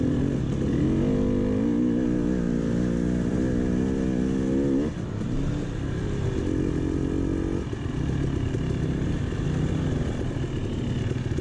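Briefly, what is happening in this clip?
KTM 300 XC single-cylinder two-stroke dirt bike engine running under load on trail, its pitch climbing and falling over and over as the throttle is worked, with brief drops as the throttle closes.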